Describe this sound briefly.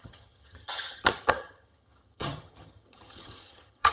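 Groceries being handled in a kitchen: a string of knocks and thuds, with rustling between them.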